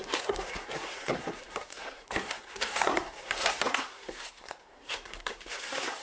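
Cardboard packaging being handled: the box's flaps and inner cardboard insert scraping, rustling and knocking as the contents are pulled out, in a run of irregular noises.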